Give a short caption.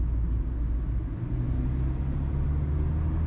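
ND Mazda Roadster's four-cylinder engine pulling along a winding road, its note rising in pitch a few times as the car accelerates, heard from the open cockpit with steady tyre and wind noise.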